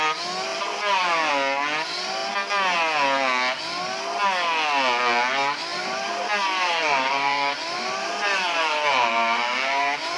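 Electric hand planer shaving the face of a wooden door, its motor whine sagging in pitch and rising again over and over, about once a second, as it is pushed back and forth through the wood.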